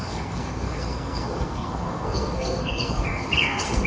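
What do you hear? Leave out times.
Small hand rake scratching and scraping through loose garden soil, with a few sharp scrapes.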